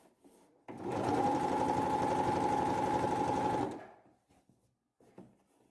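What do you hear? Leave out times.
Domestic electric sewing machine stitching a folded hem in short runs.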